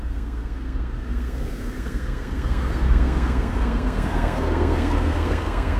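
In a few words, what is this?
traffic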